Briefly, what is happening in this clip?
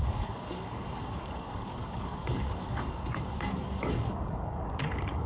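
Wooden spoon stirring food in a cast-iron skillet on a wood-burning stove, with a few sharp taps of the spoon against the pan over a steady hiss.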